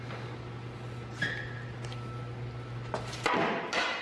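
Wooden balance board (a deck riding on a roller) knocking down on its roller and the concrete floor as it is popped for a shove-it trick: three sharp knocks near the end, the middle one loudest.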